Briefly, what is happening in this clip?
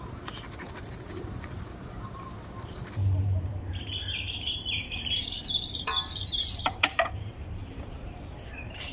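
Hard ostrich eggshell being scored and tapped.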